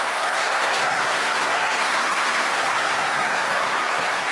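Large audience applauding, a dense patter of many hands that starts all at once and tapers off near the end.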